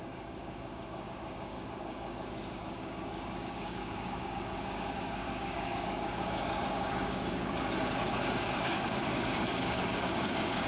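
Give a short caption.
A Class 33 and a Class 47 diesel-electric locomotive, with Sulzer V8 and V12 engines, working under power as they pull away hauling five dead Class 47s. Their steady engine note grows louder as they approach.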